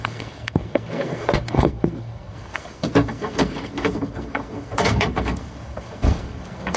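Scattered knocks, clicks and rustling from hands handling things at the bare door frame, with no engine or motor running.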